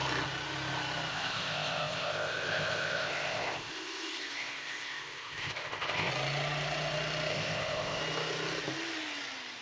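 Bauer orbital jigsaw with a fine blade, set to its first orbit setting, cutting through a pallet board. The motor runs steadily, winds down about three and a half seconds in, starts again about two seconds later, and winds down again near the end.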